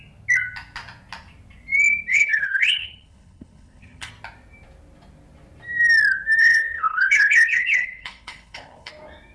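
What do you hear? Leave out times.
White-rumped shama singing loudly in bursts.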